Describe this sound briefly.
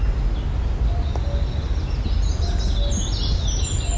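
Outdoor ambience.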